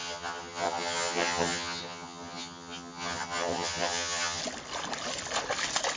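Hooked trout thrashing at the surface beside a boat: a run of irregular splashes and water slapping.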